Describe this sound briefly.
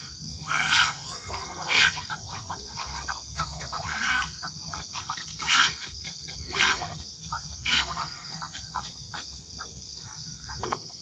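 Egrets giving a series of short calls.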